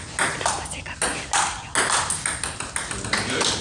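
A table tennis ball clicking off the bats and the table in a rally, a sharp tick about three or four times a second.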